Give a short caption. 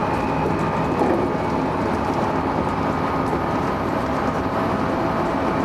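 Electric local train running steadily at speed, heard from inside the leading car.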